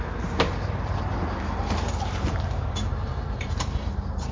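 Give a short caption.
A steady low engine idle hum.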